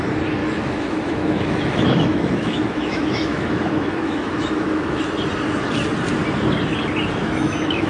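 Steady low hum and drone from a large cargo ship's engines as it passes close by, with small birds giving short high chirps now and then over it.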